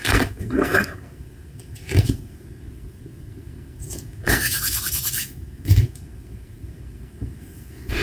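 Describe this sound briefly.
Cardboard pizza box handled and opened.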